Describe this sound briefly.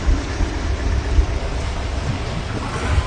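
Concrete mixer truck's diesel engine running steadily, with wind buffeting the microphone in low thumps.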